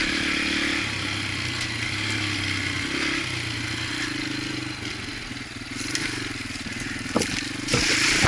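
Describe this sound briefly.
Yamaha TTR125 trail bike's single-cylinder four-stroke engine running while riding, its pitch shifting with the throttle.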